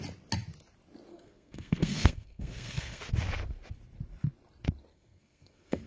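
A metal spoon clicking a few times against a ceramic bowl of garri, with a short soft hiss about two and a half seconds in.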